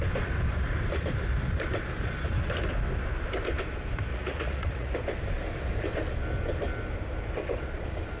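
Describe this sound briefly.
Shimabara Railway diesel railcar running past, with a continuous low rumble and its wheels clicking over rail joints in an irregular run of sharp clacks.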